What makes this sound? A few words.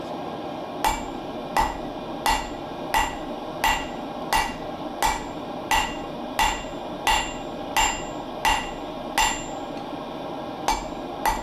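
hammer on anvil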